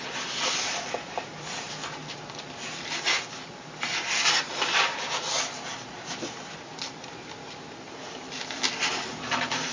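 Paper pages of a paperback coloring book being turned and smoothed flat by hand: a series of soft rustles and rubs, a few of them louder swishes.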